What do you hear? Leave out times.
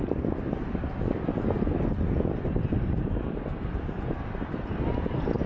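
Steady low rumble of wind and movement noise on a camera microphone carried on a moving bicycle.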